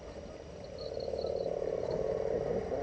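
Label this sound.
frog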